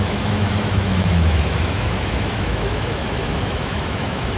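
Heavy rain falling on a city, a steady hiss with scattered drops ticking close by. A low hum underneath fades out after about a second and a half.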